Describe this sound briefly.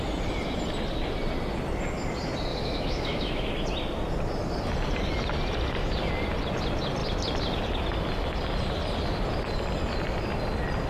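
Outdoor ambience.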